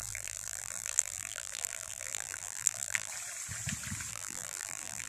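Battered eggplant slices (beguni) deep-frying in hot oil: a steady sizzle with scattered sharp pops and crackles.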